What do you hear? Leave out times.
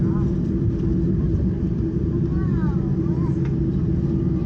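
Cabin noise of a Boeing 747-8 taxiing on the ground, its GE GEnx engines at low thrust giving a steady low drone with a hum in it, heard from inside the cabin over the wing. A few faint clicks sound through it.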